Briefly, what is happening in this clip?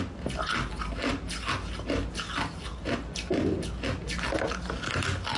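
A block of hard frozen ice bitten and crunched between the teeth.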